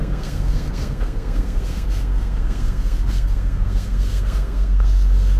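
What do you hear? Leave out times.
Street ambience during a walk.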